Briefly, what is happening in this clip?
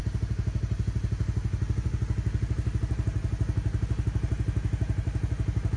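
Honda CRF250 Rally's single-cylinder engine running steadily close by.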